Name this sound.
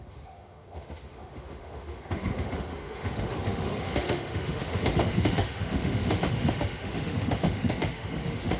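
train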